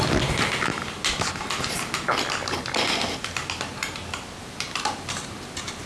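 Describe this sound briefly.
Plastic drinking straws and a small plastic tub being handled and pressed together.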